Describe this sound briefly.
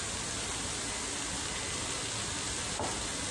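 Julienned carrots sizzling steadily in a frying pan.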